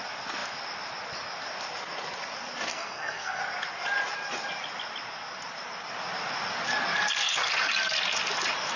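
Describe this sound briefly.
A high, steady insect trill runs throughout, with short bird calls now and then.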